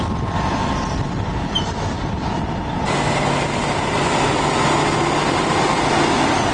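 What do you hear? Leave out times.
Caterpillar D10N crawler dozer push-loading a Caterpillar 631E wheel tractor scraper, both diesel engines running hard under load.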